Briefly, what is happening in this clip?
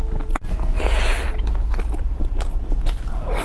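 Close-miked mouth sounds of a person eating soft cheesecake from a fork: wet chewing and biting noises with a few sharp clicks.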